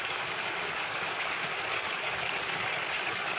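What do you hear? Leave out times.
Water from an acequia irrigation ditch falling down a short drop into a stone-walled pool: a steady, unbroken rush of splashing water.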